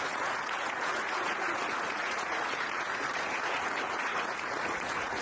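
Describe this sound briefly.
Audience applauding, steady dense clapping from many hands.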